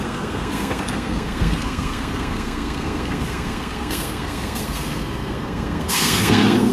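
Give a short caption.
Heavy dump truck's diesel engine running while it tips its load and pulls forward with the bed raised, rock spilling from the bed.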